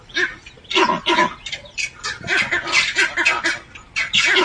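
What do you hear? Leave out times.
Leopard snarling and hissing in a string of short, raspy bursts, irregularly spaced, while it squares up to crested porcupines.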